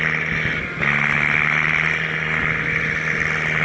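Farm machinery engines running steadily in a muddy rice field, with a strong, steady high-pitched hiss over the engine hum; the sound dips briefly and shifts about a second in.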